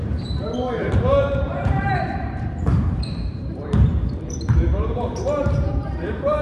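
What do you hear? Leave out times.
Basketball being dribbled on a hardwood gym floor amid players' and spectators' shouts and chatter, echoing in the hall.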